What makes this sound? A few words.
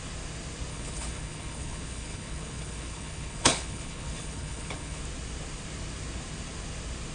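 mouse click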